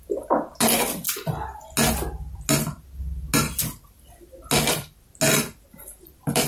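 Eating by hand from a plastic plate: about a dozen sharp, irregular smacks and clicks as rice is mixed with the fingers and chewed.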